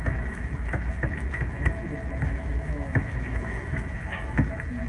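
Ink bingo dauber tapping down on paper bingo cards, several short taps about a second apart, over a steady low background rumble.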